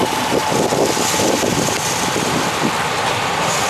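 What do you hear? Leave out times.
Farm machinery running: a John Deere 9410R tractor hauling a Brent 1082 grain cart over corn stubble as it moves away, with a Case IH 9240 combine harvesting corn in the distance. Steady machinery noise with a faint steady whine.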